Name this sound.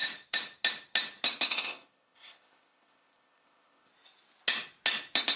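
hammer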